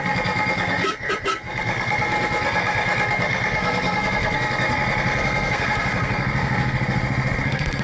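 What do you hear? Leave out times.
Royal Enfield Classic Electra's single-cylinder engine running steadily under way, heard close from the bike itself.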